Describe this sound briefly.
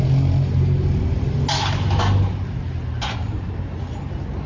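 An engine running steadily at a low, even hum, with about five sharp knocks at irregular intervals.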